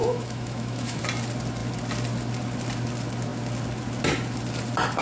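Fried rice sizzling in a hot frying pan as pineapple chunks are added, over a steady low hum. Three sharp knocks come near the end.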